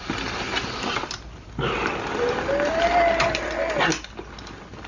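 Exhaled breaths blown through the mouthpiece into a rebreather's breathing loop to pressurise it for a positive-pressure leak test: two long breaths, the second with a faint whistling note that rises and then falls. A sharp click comes about four seconds in.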